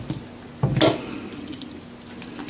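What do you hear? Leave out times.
Fillet knife cutting through a small panfish on a wet wooden board: faint wet squishing and small clicks.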